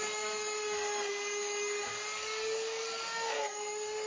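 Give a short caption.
Electric plunge router running at full speed with a steady high-pitched whine.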